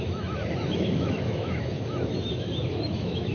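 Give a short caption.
Birds calling outdoors: a busy run of short, repeated chirping notes over a steady low background rumble.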